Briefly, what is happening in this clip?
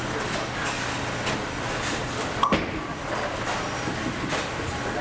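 Steady rumble of a bowling centre: balls rolling down the lanes and pins clattering.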